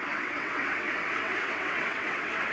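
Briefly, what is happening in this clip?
A large flock of domestic ducks quacking together in a dense, steady chorus.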